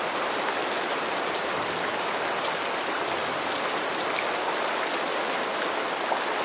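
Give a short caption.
Steady rain falling, a recorded rain ambience track, with faint scattered drop ticks.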